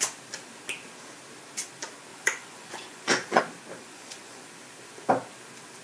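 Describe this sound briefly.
Irregular sharp clicks and claps from a person's hands, about a dozen in all.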